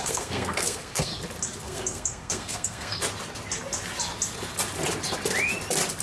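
Footsteps crunching on gravel as people walk about, with small birds chirping in the background.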